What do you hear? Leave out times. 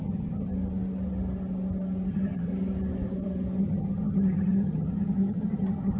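Truck engine running with a steady low drone and hum, heard from inside the cab.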